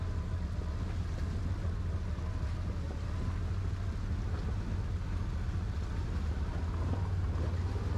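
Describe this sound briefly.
ATV engine running steadily, a low drone that barely changes throughout.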